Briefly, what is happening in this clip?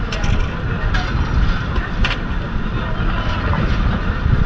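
Busy city street ambience.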